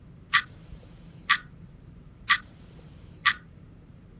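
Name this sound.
clock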